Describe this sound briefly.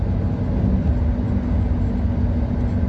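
Steady engine drone and road rumble heard inside a coach's cab while it cruises at highway speed.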